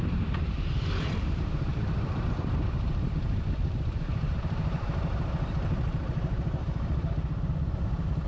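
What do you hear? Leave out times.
Motorcycle engine running at low road speed, mixed with steady wind noise on the rider's camera microphone.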